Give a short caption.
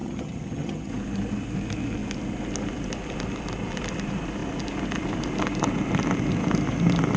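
N-scale model freight train of open wagons rolling past close to the track-level camera: a steady low rumble of wheels on rail with light rapid clicking.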